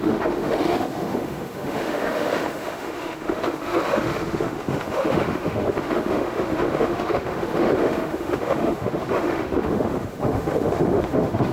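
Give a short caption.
Wind rushing over the microphone and the hiss and scrape of sliding over packed snow during a downhill run, rising and falling in level without a break.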